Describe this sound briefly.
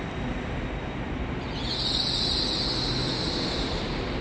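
TransPennine Express Class 802 train moving slowly past along the platform, with a steady low running hum.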